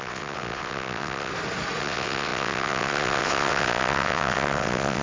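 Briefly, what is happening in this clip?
A vehicle passing.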